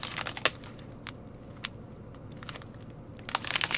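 Small plastic bags of diamond painting drills crinkling as they are handled, in scattered light crackles that thin out in the middle and grow denser near the end.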